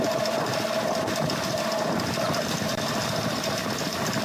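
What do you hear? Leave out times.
Wood lathe spinning a large wooden vase while a hand-held tool cuts into its mouth.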